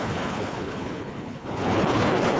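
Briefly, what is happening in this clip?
Sea surf.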